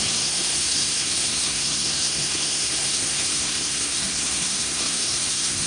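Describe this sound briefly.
CNC vertical machining center running with a steady, loud hiss.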